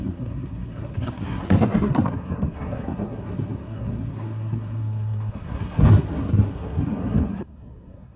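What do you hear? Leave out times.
Thunder rumbling and crackling over light rain.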